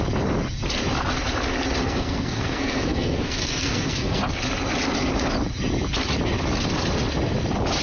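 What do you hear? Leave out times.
Wind buffeting a point-of-view camera's microphone and mountain-bike tyres rolling over packed dirt during a fast descent, a loud steady rumble, with a few brief knocks from the bike over bumps.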